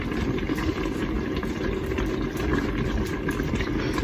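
Low, steady hiss and bubble of a pot of chicken and dumplings simmering on a gas flame, with a few faint soft taps of a fork pulling apart cooked chicken on a plate.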